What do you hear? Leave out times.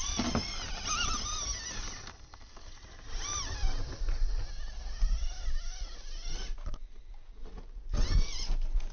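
Traxxas TRX-4M micro RC crawler working over rock: its small electric motor and drivetrain whine, wavering up and down in pitch with throttle and load. Tyres and chassis knock against the rock now and then.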